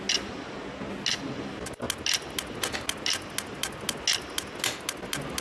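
Clock ticking, about one sharp tick a second; from about one and a half seconds in, fainter tocks fall between the ticks, doubling the rhythm.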